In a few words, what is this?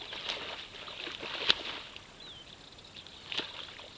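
deer wallowing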